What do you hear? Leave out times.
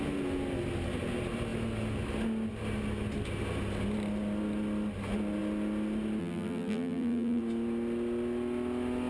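BMW 325i racing car's straight-six engine heard from inside the cabin, pulling hard on track.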